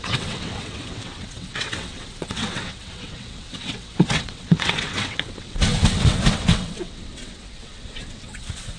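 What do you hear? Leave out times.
Ash and glowing embers being scraped and raked over a clay hearth floor.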